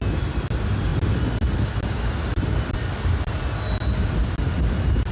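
Wind buffeting the microphone, a heavy fluttering rumble over a faint, steady background noise.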